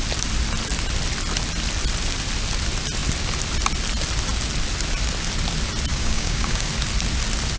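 Steady hiss from a trail camera's microphone over a low electrical hum, with scattered faint ticks; it cuts off abruptly about seven and a half seconds in.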